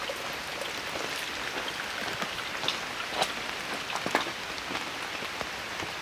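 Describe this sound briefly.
Steady rain falling.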